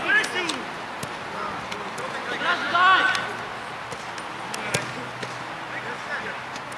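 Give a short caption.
Football players shouting and calling to each other, with a few sharp thuds of the ball being kicked.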